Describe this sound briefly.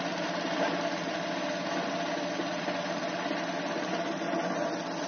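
A compreng boat's small 6.5 hp engine running steadily under way, with an even, unbroken hum.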